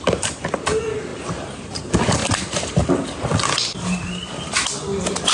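Yellow slime squeezed and kneaded between the fingers, giving sticky squelches and irregular sharp pops as air pockets burst. A short high squeak comes about three and a half seconds in.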